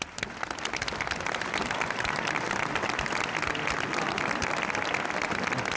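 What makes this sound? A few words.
crowd applause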